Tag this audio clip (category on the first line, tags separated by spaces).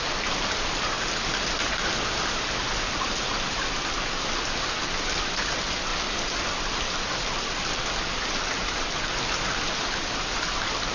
Sound effects > Natural elements and explosions
storm raining rain thunder water weather